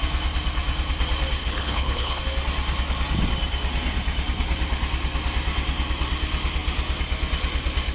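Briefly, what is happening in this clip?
Horizontal band sawmill running steadily: an unbroken low drone with a steady high tone above it.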